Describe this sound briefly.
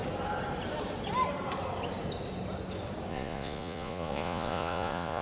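Badminton play echoing in a large indoor hall: repeated sharp racket hits on the shuttlecock, a few short squeaks of court shoes on the floor, and a background hubbub of players' voices.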